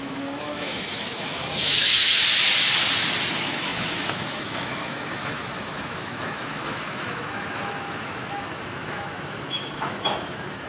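Batter hitting hot oil in a wok: a loud sizzle about a second in that eases after a couple of seconds into a steady frying sizzle as the thin crepe sets. A few short clicks near the end.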